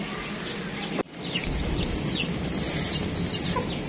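Small birds chirping in short, quick downward-sliding calls over a steady outdoor background hiss; the sound breaks off about a second in and comes back louder, with more chirps.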